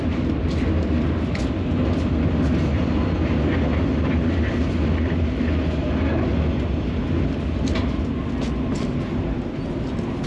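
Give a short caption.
Reunification Express sleeper train running on the rails: a steady low rumble with scattered clicks and knocks from the wheels and carriage.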